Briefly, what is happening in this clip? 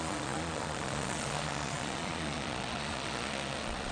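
City street traffic.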